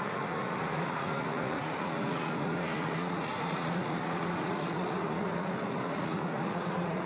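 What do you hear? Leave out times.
Several banger race car engines revving hard together, their overlapping pitches rising and falling as the cars race round an oval track.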